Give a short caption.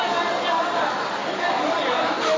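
People talking in a busy food hall: a continuous mix of overlapping voices and chatter.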